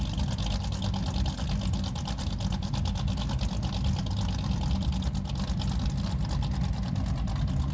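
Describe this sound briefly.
High-performance powerboat engines idling at low speed while the boat manoeuvres up to a dock: a steady, loud, deep engine sound.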